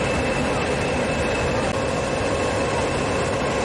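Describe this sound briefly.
Class 20 diesel-electric locomotive passing close by at slow speed, its English Electric diesel engine running steadily with a high, steady whine above the engine note.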